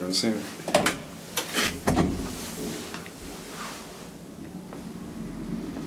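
Two sharp clunks about a second apart from an old ASEA Graham traction elevator after a floor button is pressed, the sound of its doors shutting and the machinery engaging, followed by a faint low hum.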